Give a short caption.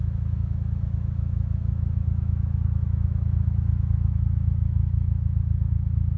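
2003 Toyota Celica GT-S's 1.8-litre four-cylinder idling through an Invidia catback exhaust: a steady, deep exhaust rumble.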